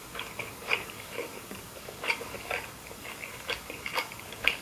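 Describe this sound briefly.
Close-miked eating sounds of a cheeseburger being bitten and chewed: wet smacks and small clicks from the mouth.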